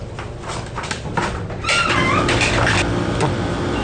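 A person crying: a run of short sharp sniffs in the first half, then wailing sobs from about two seconds in.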